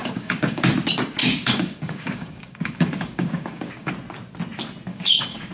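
Sneakers stamping, tapping and scuffing on a wooden parquet dance floor as two children dance, in an irregular run of sharp footfalls. A brief high squeak comes about five seconds in.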